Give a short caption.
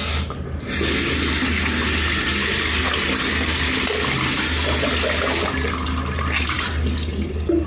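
Water running steadily from a tap into a bathroom sink.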